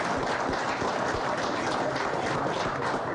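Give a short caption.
Audience applauding.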